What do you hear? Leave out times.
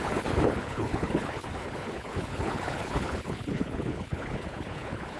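Wind gusting across the microphone aboard a small sailboat under way, with water washing along the hull of the Beneteau First 211. The noise swells and eases unevenly.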